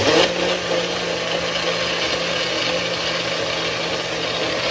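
Personal bullet-style blender motor switching on abruptly and running at a steady speed, pureeing squash soup.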